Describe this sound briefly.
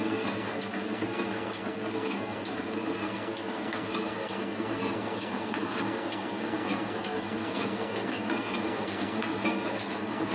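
Metal shaper running, its ram stroking back and forth as the tool takes light cuts across a metal block held in a vise. A steady mechanical hum with a sharp click at each stroke, evenly spaced throughout.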